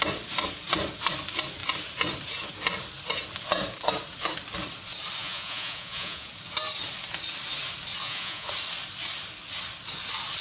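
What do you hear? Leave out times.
Rice, bacon and red onion sizzling in a hot wok while a spatula scrapes and tosses it in quick, rapid strokes.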